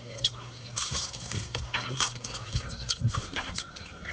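Close-up crunching and chewing of a deep-fried dynamite lumpia, a chili spring roll with a crisp wrapper, as it is bitten and eaten: many short crackling crunches, loudest about a second in, over a steady low hum.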